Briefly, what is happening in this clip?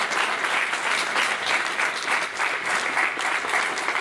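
Audience applauding.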